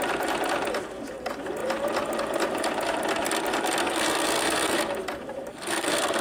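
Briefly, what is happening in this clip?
Bernina sewing machine stitching a seam through quilting cotton.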